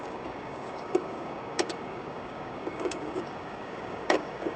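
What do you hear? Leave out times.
Scattered light clicks and taps from handling the metal case of a Behringer iNuke 6000 power amplifier, over a steady background hiss.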